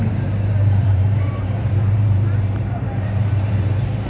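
A steady low hum runs under faint, distant voices and street noise.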